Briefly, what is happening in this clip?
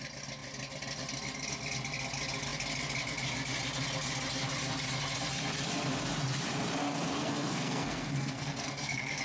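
1969 Ford Mustang's 351 Cleveland V8 running through a Flowmaster exhaust, idling and blipped several times.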